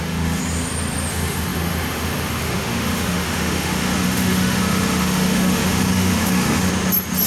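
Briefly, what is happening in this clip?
A train running at a station.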